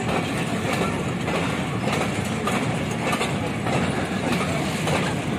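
Freight train of covered goods wagons rolling past close by: a steady rumble of steel wheels on rail, with repeated clacks as the wheels cross rail joints.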